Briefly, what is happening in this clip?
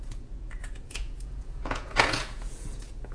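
Hands handling a cash binder and dollar bills: light clicks and taps of paper and clear plastic pockets.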